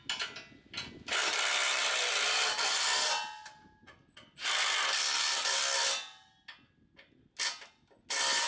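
Milwaukee cordless impact wrench hammering a side-step mounting bolt tight, in two runs of about two seconds and a second and a half, then short blips near the end as the bolt snugs up.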